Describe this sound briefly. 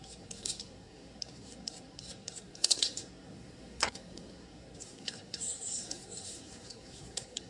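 Scattered small clicks, taps and scrapes of a screwdriver and hands working inside an open laptop: the hard-drive bracket screws being undone and the hard drive being lifted out.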